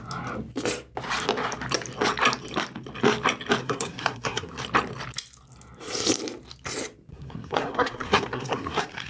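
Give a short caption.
Close-miked wet chewing and mouth smacking of braised kimchi, pork and rice, with a wooden spoon scraping food from a dish and a paper container.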